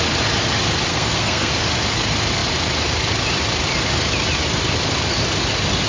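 Steady low traffic noise: cars idling in a stopped queue, with an even low hum.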